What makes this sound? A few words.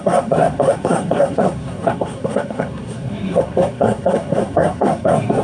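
pencil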